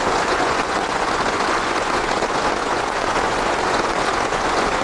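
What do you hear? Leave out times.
Steady rainfall, an even hiss that holds without breaks or changes.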